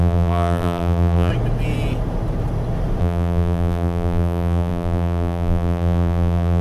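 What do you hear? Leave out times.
Steady low drone of a semi truck's diesel engine heard from inside the sleeper cab.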